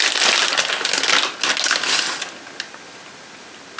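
Plastic package of shredded mozzarella crinkling and rustling as the last of the cheese is shaken out and spread by hand. The crackling stops about two and a half seconds in, leaving only faint room tone.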